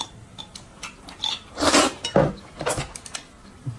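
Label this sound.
noodle slurping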